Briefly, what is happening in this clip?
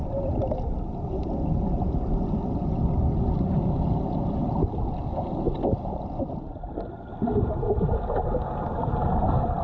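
Rushing, splashing water of an indoor lazy river.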